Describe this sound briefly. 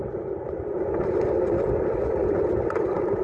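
City street traffic noise with a few short horn-like toots.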